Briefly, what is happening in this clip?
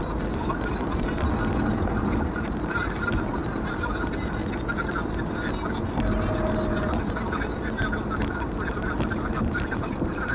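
Steady road and tyre noise inside a Kia Carens cabin at highway speed, picked up by a dash-mounted camera.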